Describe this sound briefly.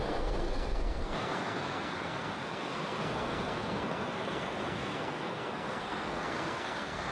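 Ocean surf breaking and washing up the beach, swelling and easing in slow waves.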